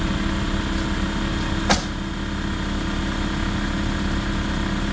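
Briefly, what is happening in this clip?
An engine running steadily.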